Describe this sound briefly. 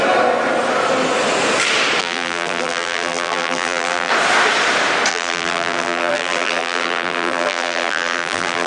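Ice hockey arena crowd noise: a steady hubbub of many voices in a large, echoing rink. Scattered sharp clacks of sticks and puck and thuds against the boards come through it.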